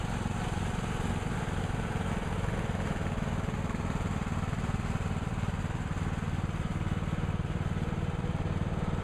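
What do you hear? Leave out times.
Small engines of riding lawn tractors running steadily at low speed, an even hum that doesn't change.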